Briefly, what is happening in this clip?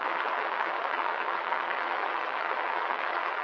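Shallow rocky stream flowing and rippling over stones, a steady, even rush of water.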